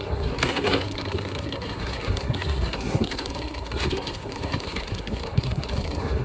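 Wind buffeting the microphone with an uneven rolling rumble from riding along a paved path, likely on a bicycle. A brief brighter rustle comes about half a second in.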